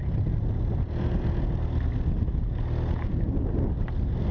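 Evinrude outboard motor running steadily, a low even drone.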